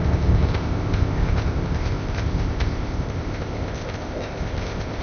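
Inside an electric trolleybus travelling at speed: a steady low rumble of tyres and road, with scattered light clicks and rattles from the bodywork.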